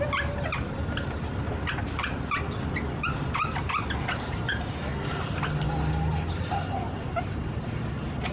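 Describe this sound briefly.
A pad rubbed by hand over a plastic car headlight lens, making irregular bursts of short, high, gliding squeaks.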